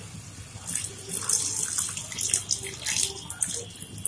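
Water poured in a stream into a kadai of cooked chicken masala, splashing into the gravy, starting about a second in.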